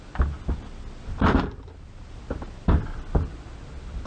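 A series of short knocks and thuds from a bolt-action rifle being handled and shifted in its padded rest. The loudest comes about one and a half seconds in.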